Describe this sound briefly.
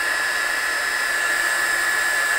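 Craft heat gun blowing steadily, with a steady high whine from its fan motor, drying freshly stamped ink on cardstock.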